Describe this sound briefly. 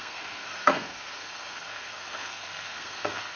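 Sliced mushrooms sizzling in hot oil while being stir-fried in a pan with a wooden spatula.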